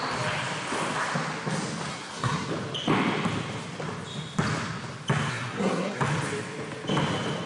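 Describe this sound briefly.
Basketball bouncing on a gym court during a game. Repeated knocks ring in a large, echoing hall over a background of voices and game noise.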